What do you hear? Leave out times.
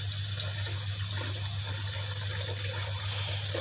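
Water being poured into an aluminium pot of rice, potatoes and tomatoes for tahari, a steady watery hiss.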